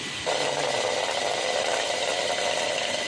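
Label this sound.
running water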